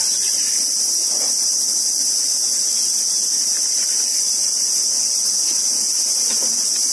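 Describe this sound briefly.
Steady, high-pitched insect chorus buzzing without a break.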